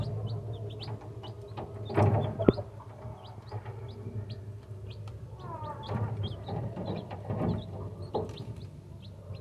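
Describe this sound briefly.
Two-day-old chicks peeping continuously, a rapid stream of short high cheeps, with a few lower calls mixed in and a low steady hum underneath.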